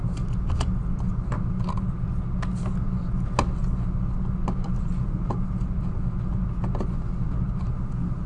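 Scattered computer mouse clicks and keyboard taps, a dozen or so at irregular spacing with one sharper click about three and a half seconds in, over a steady low electrical hum.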